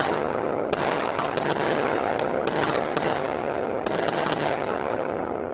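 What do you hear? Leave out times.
Pyroco Fantasie firework cake firing: a rapid, unbroken barrage of shots launching and bursting into crackling.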